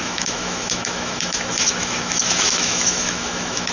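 Small stainless steel tool ticking and scraping lightly against a hard rubber tenor sax mouthpiece while smoothing epoxy putty in its baffle: a scattering of faint, sharp, irregular ticks.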